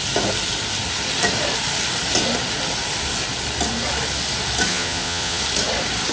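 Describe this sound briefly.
Sea snail meat and red bell pepper sizzling in a nonstick wok as a slotted spatula stirs them.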